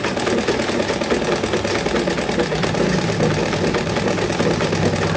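Janome 680 sewing machine stitching a buttonhole while turned by hand at the handwheel, with no motor: a rapid, even clatter of needle and feed strokes. A steady low hum comes in about halfway through.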